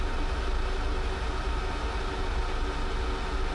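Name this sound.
drone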